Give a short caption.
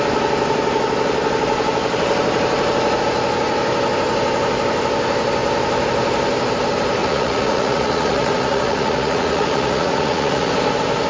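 Doosan DNM400 vertical machining center powered up and running, its motors and pumps giving a steady mechanical hum with several held tones.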